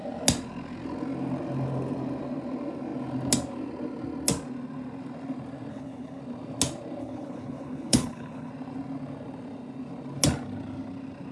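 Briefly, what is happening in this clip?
Two metal Beyblade spinning tops launched onto a hard plastic lid.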